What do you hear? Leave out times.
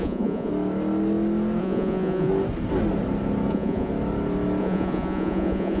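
2007 Shelby GT's V8 heard from inside the car on a quarter-mile drag run.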